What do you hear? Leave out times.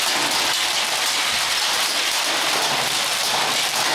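Hail and heavy rain pelting a concrete yard: a dense, steady hiss packed with fine clicks of stones striking the ground.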